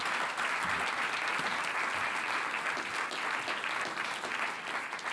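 Audience applauding: many hands clapping steadily, dying down near the end.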